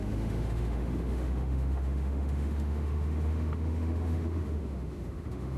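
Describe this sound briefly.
Motor vehicle engine running steadily, heard from on board during a ride, with a strong low hum that dips briefly a few times.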